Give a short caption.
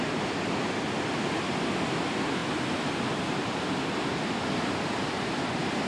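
The Uruguay River's whitewater rushing through a narrow rock gorge: a steady, unbroken roar of churning rapids.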